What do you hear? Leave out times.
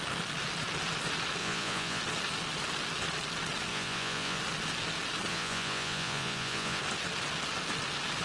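Cessna 172N in flight: its four-cylinder Lycoming engine running steadily under a constant rush of wind over a camera mounted outside the airframe.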